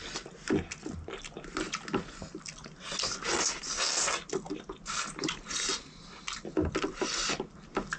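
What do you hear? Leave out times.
Irregular close crunches and clicks, typical of people eating and biting.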